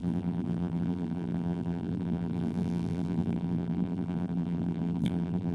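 A steady low hum of room background noise, with one faint click near the end.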